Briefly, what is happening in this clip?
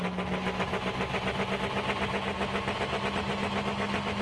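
Pro stock diesel pulling truck, a Dodge Ram, running flat out while dragging a weight-transfer sled.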